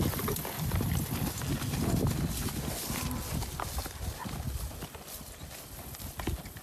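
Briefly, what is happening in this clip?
Horses walking through dry grass and sagebrush.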